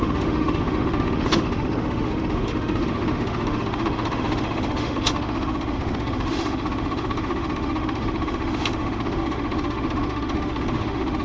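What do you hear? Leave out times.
Swaraj 744 XT tractor's diesel engine idling steadily, with a few light sharp clicks scattered over it.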